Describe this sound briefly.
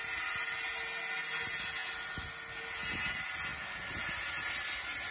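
Cordless circular saw running steadily as it cuts along a sheet of OSB, a continuous high-pitched cutting noise.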